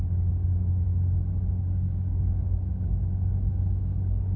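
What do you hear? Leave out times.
Car engine and road noise heard from inside the cabin while driving.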